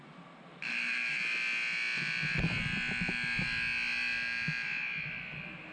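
Rink scoreboard buzzer sounding: a loud, harsh buzz that starts abruptly about half a second in, holds for about four seconds, then fades. Knocks and thuds sound underneath it in the middle.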